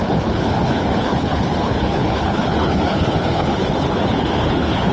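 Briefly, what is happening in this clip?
A swollen creek running high, its muddy water rushing steadily over a small riffle just upstream.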